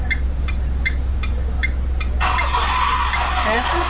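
Car's turn-signal flasher ticking steadily inside the cabin, about two to three ticks a second. About two and a half seconds in, a steady rushing hiss joins it.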